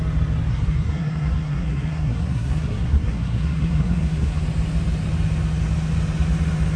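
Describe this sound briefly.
Heavy diesel truck engine idling, heard from inside a truck cab.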